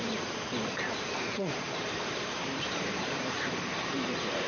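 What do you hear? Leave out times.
Insects in the forest droning with a steady, high-pitched whine.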